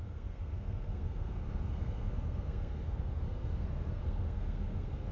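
Steady low rumble of a moving car's engine and road noise, picked up by a phone's microphone inside the cabin.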